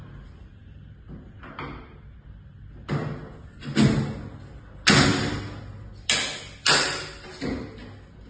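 Metal frame of a collapsible camera cart clanking as its top shelf and handle are shifted: half a dozen sharp clunks with a short ring, the loudest about four and a half seconds in.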